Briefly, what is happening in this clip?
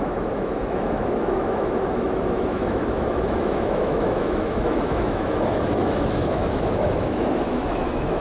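R62A subway train pulling into an underground station.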